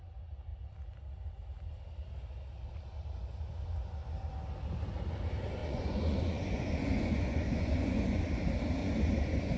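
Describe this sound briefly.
Croatian Railways passenger multiple-unit train approaching and passing close by, growing steadily louder.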